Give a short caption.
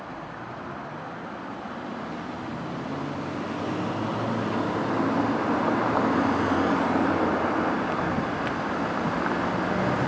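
A car pulling away from a stop. Its engine climbs in pitch as it speeds up.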